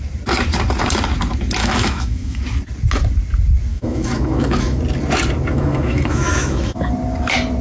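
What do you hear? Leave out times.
Light taps and clicks of miniature cardboard boxes and a small plastic packet being set down on a wooden tabletop and handled, with short rustles in between.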